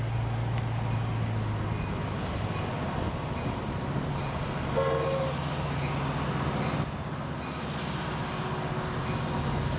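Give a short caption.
Sounder commuter train approaching with a steady low diesel hum under a wash of outdoor noise.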